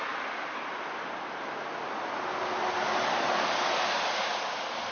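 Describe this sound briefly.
Road traffic passing on a bridge roadway.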